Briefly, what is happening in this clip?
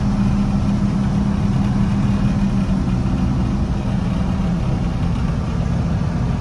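John Deere 6600 combine running steadily with its unloading auger engaged, emptying soybeans from the grain tank, heard inside the cab.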